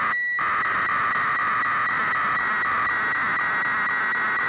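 HF radiofax (weather fax) signal from a shortwave receiver's audio: a steady, scratchy warbling tone with a faint regular beat as the weather chart is sent line by line, over band noise.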